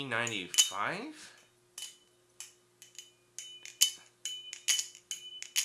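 Black Balisong Channel Reaper V2 butterfly knife, with grade 5 titanium handles on bushings, being flipped. From about two seconds in there is an uneven string of sharp metal clicks, roughly two or three a second, as the handles swing and latch. Many clicks ring on with a clear high metallic tone, which is heard as the knife ringing beautifully.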